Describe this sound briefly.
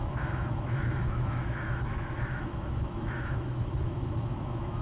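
A crow cawing repeatedly: a quick run of about six caws, a pause.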